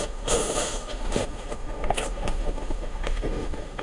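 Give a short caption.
Close-miked eating: a person biting into and chewing a glazed roast chicken drumstick, with many short sharp clicks throughout.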